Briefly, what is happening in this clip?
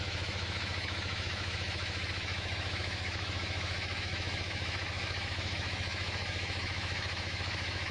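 Band sawmill running, its blade cutting lengthwise through a large wooden slab: a steady low machine hum under a constant noisy sawing sound.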